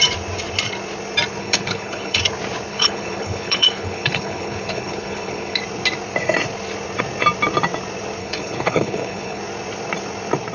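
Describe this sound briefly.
Metal lathe facing a steel plate clamped in a four-jaw chuck: a steady hum with a high cutting tone.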